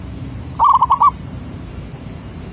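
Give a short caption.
Zebra dove (merbuk) cooing.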